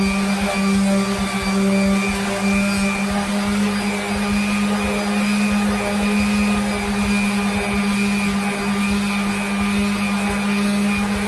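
Corded electric orbital sander running steadily with a round abrasive pad against a chrome motorcycle headlight bucket: an even motor hum with a scratchy hiss over it.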